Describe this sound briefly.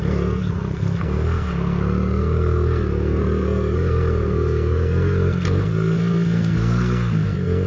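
Honda CRF50 pit bike's small single-cylinder four-stroke engine revving up and down over and over as the throttle is opened and closed through the turns, heard from on the bike.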